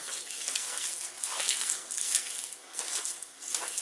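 Sliced raw chicken breast being mixed by hand in soy sauce and sugar on a plastic cutting board: soft, wet squelching that comes and goes irregularly.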